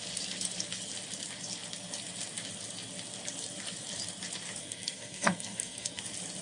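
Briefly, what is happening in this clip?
Hot oil sizzling softly with a fine crackle around frozen, breaded eggplant pieces frying in a pan.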